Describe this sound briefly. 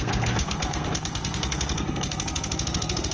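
Stationary diesel engine of a tube-well pump catching and picking up speed, its firing knocks quickening into a fast, steady chug.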